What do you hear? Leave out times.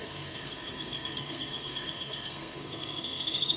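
Spot-winged antbird singing.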